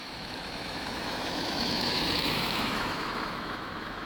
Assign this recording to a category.
Sound effects > Vehicles